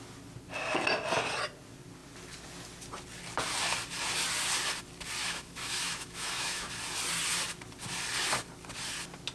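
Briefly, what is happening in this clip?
A string of soft, short kitchen clatters.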